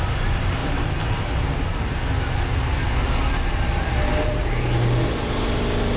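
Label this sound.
truck exhaust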